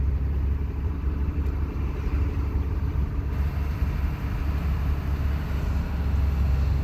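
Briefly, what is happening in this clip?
GMC truck's engine running steadily, heard from inside the cab as the truck drives slowly, with a constant low drone and road noise.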